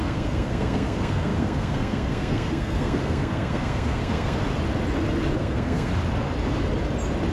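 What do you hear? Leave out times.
Freight train rolling by at speed: a steady, loud rumble of wheels on rail, with a few faint clicks.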